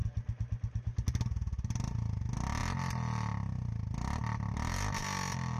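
Royal Enfield Classic 350 Reborn's single-cylinder engine idling with an even thump through a short thin-mouth Punjab-style exhaust that keeps its catalytic converter. About a second in it is revved up in a few throttle blips, very loud on the throttle.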